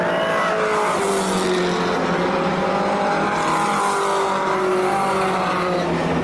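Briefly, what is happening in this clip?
A field of four-cylinder Pro Stock race cars running laps on a short oval track. Several engines are heard at once, their pitch rising and falling again and again as the cars accelerate and lift through the turns.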